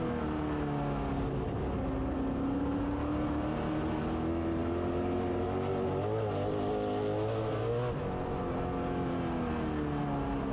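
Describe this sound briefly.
Street stock race car's engine, heard from inside the cockpit, running hard around the oval: the revs climb.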